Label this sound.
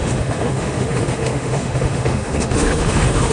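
boat engine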